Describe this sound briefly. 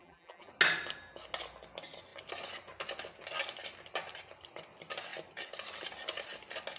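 A ladle stirring thick, simmering tomato chutney in a steel pot, scraping and clinking against the pot's sides.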